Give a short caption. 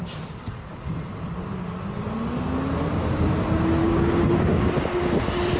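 Rear-loader garbage truck: the diesel engine runs at steady raised revs.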